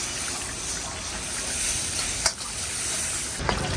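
Gas wok burner running with flames flaring from the wok, a steady rushing noise. A single sharp tap comes about two and a half seconds in, and the noise grows louder near the end as liquid goes into the hot wok.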